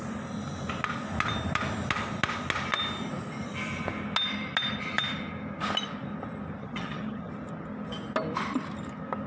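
Repeated sharp metal-on-metal taps and clinks, some with a brief ringing tone, spaced irregularly, over a steady low hum: hammering on metal.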